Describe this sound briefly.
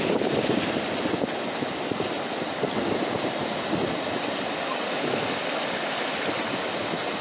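Baltic Sea surf: small waves breaking and foam washing in over a sandy shore, a steady rushing hiss.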